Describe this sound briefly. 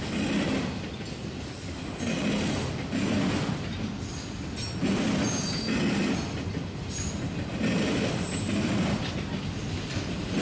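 Wheels of passing autorack freight cars rolling on the rails.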